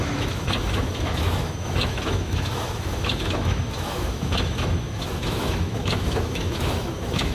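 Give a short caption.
Plastic bag-making machine running.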